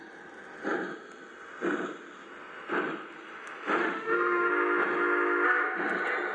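Lionel Southern Pacific GS-2 Daylight model steam locomotive's sound system chuffing slowly, about once a second, with a steady multi-note steam whistle blown for about a second and a half just past the middle.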